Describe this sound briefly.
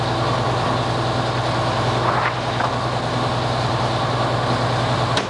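Heavy diesel engine of the recovery equipment running steadily close by, with a deep even drone.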